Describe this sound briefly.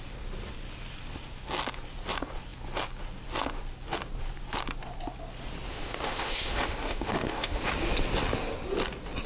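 Close-miked crunching and chewing of food.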